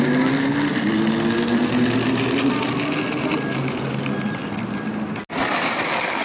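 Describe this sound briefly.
Skateboard wheels rolling over asphalt, under an engine-like hum that slowly rises in pitch.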